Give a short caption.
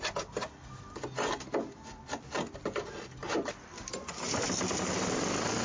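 A hand scraper scraping caked grass clippings off the underside of a Honda mower deck in short, irregular strokes.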